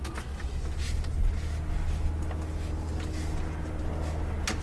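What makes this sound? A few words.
engine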